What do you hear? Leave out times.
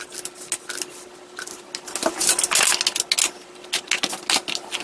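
Hands handling matchboxes and craft materials on a tabletop: scattered taps and clicks.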